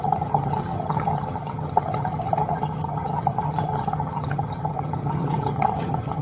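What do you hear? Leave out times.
Coffee maker brewing into a glass. First come a few clinks and knocks as the glass is handled and set down.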